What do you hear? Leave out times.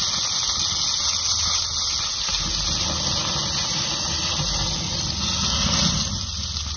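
Dry-aged tomahawk ribeye searing on a tallow-greased cast iron plate over a gas grill, with a steady sizzle of meat and fat frying against the hot iron.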